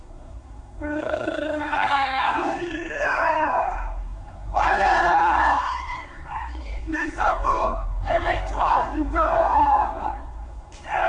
luxembourg, rue d'amsterdam, youth at night
In the night. The sound of a group of young people strolling by singing and shouting enjoying themselves. A car passing by.
international city scapes - topographic field recordings and social ambiences